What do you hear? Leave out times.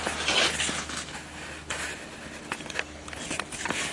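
Handling noise of a camera being taken off its mount and carried close over the work.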